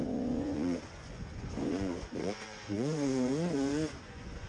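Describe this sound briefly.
KTM enduro motorcycle engine revving up and down in quick surges as the rider works the throttle, its pitch rising and falling again and again.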